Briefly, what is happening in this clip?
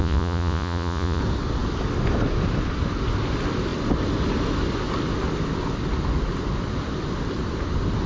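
Strong wind buffeting the microphone in a steady, loud rush, over choppy water slapping against a rocky shore.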